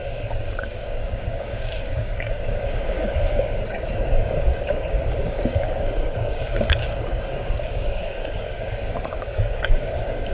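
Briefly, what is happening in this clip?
Muffled underwater sound picked up through a GoPro Hero 4 Silver's waterproof housing: a steady hum and low rumble with scattered small clicks.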